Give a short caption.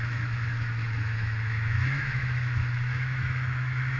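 1995 Polaris Indy 500 snowmobile's two-stroke engine running steadily while riding.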